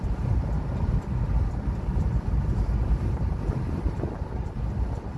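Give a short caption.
Steady road noise inside a moving car's cabin at highway speed: a low tyre-and-engine rumble with wind noise.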